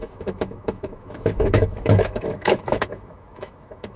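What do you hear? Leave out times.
Irregular plastic clicks, knocks and rattles from a car's interior door card being worked loose and lifted off the door.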